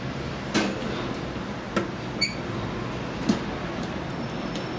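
A few light metal clicks as the steel wire legs and latch of a portable suitcase charcoal grill are handled and folded, with a brief metallic ping about two and a half seconds in, over a steady low hum.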